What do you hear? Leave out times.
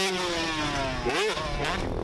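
Dirt bike engine revving hard and easing off over and over, its pitch climbing and dropping as the bike accelerates, shifts and slows around a motocross track.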